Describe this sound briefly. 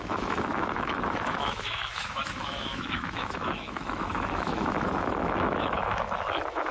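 A man and a woman talking over a steady rushing of wind on the microphone.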